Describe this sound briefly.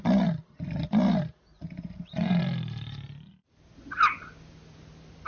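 Leopard snarling and roaring in a fight.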